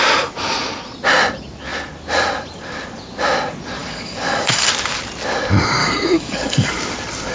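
A person breathing hard in short, noisy breaths, about one a second. About four seconds in comes a single sharp click, then a few soft knocks.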